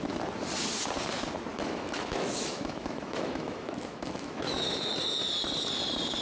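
New Year's Eve fireworks: a dense run of firecracker and rocket bangs with hissing rushes. About four and a half seconds in, a shrill whistle sets in and holds, falling slightly in pitch, breaking off just before the end.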